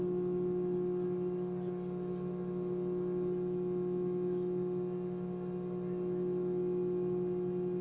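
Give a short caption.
GE microwave oven running on high, a steady electrical hum with the turntable motor turning, while the oven fails to heat the water inside: the sign of a fault in the magnetron or its high-voltage parts.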